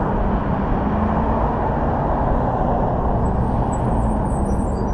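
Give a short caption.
A car being driven, with steady road and engine noise.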